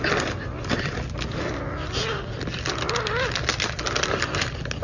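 Crinkling of a plastic cat-treat pouch as a kitten grabs and bites at it: a steady run of crackles and rustles.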